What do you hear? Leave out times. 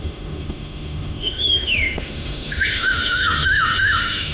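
Farm ambience.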